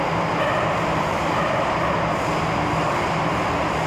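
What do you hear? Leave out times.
Interior noise of an MTR Kwun Tong Line M-Train heard by the car doors: a loud, steady rumble with a few faint steady hums through it.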